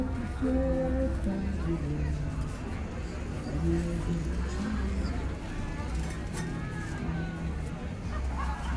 Broadway Market Atmosphere - Hackney Broadway Market, London, UK
A wander along the Broadway Market and back.